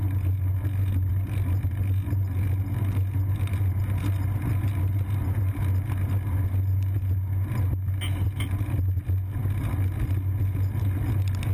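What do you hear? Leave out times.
Steady low rumble of road vibration and wind, picked up by a GoPro Hero 2 clamped to a bicycle's seat post as the bike rolls over wet pavement, with a couple of brief knocks from bumps.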